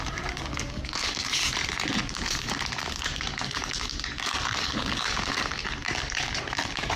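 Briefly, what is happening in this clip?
Plastic cellophane wrapper of a Donruss baseball card cello pack crinkling and crackling as it is handled and torn open.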